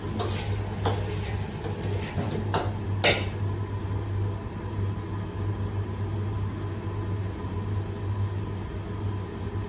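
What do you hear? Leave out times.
Shredded vegetables sizzling in chili oil in a wok, stirred with a metal ladle that knocks against the pan a few times, over a steady low hum.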